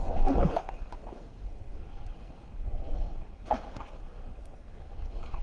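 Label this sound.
fish splashing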